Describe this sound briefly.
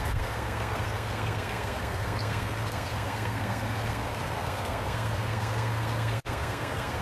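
Steady rain falling, an even hiss with scattered drip ticks, over a steady low drone.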